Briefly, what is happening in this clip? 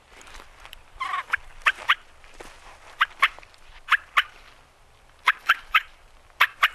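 Turkey calls at close range.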